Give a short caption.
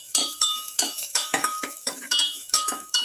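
Garlic cloves and sliced onion sizzling in oil in a metal pan, with a spatula stirring and scraping against the pan in quick, repeated strokes.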